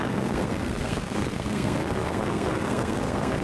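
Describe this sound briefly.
Quadcopter's electric motors and propellers running, with the rotor wash buffeting the GoPro's microphone.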